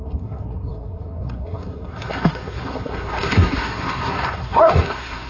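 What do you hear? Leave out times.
A dog splashing through shallow water.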